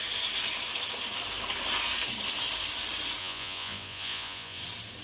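Hot water poured from a steel mug into a kadai of fried, spiced potatoes, gushing and splashing steadily and tapering off after about three and a half seconds. A sharp tap comes near the end.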